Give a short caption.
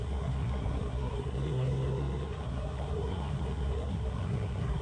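2018 Yamaha FJR1300's inline-four engine running under way, with wind noise.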